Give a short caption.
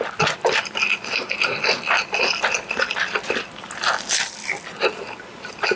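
Close-miked eating of Indomie goreng instant fried noodles: slurping noodles in through the lips and chewing with wet smacking mouth sounds. Dense quick smacks run throughout, with a few longer slurps in between.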